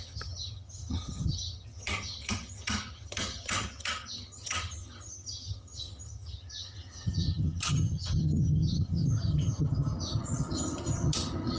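A run of sharp clicks as switches on the equipment rack are flipped on, with small birds chirping in the background. About halfway through a low rumble starts as the dxb power amplifier is switched on, followed by a hum that slowly rises in pitch.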